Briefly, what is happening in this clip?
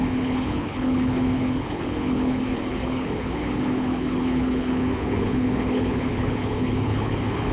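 Steady low hum of a running motor, its pitch wavering slightly.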